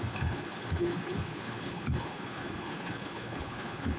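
A few faint, scattered clicks of a computer keyboard and mouse, about five spread over four seconds, against near silence.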